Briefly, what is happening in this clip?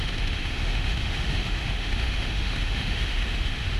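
Motorcycle riding at steady road speed: a continuous rush of wind on the microphone with the engine and tyre noise underneath, without pauses or sudden changes.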